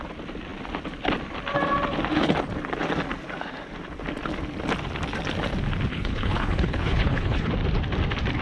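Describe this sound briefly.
Mountain bike riding a dry singletrack covered in leaves and grass. The tyres roll over leaf litter, the bike rattles with many sharp knocks, and wind rumbles on the camera microphone.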